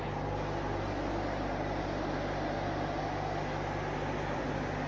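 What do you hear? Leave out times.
Automatic car wash's air dryer blowers running, a steady blowing noise with a low hum underneath.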